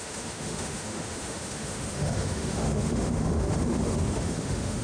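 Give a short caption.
Steady rain falling.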